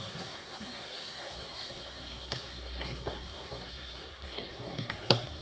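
A few knocks and clinks of pots and plastic containers being moved about in a kitchen cupboard, the sharpest near the end, over a steady hiss.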